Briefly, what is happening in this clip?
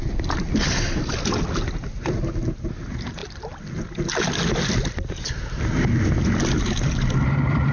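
Irregular splashing and handling noise as a large lake trout is let go over the side of a boat.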